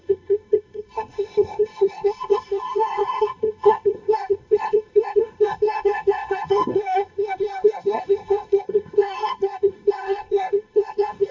Brillo Nuevo, Pevas, Loreto, Peru: Bora fishing good spell
A Bora good spell during fishing with barbasco poison: Bora singing, turtle shell percussion, and pan flute